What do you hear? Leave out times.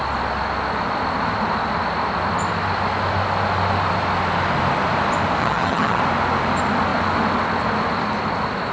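Backyard ambience.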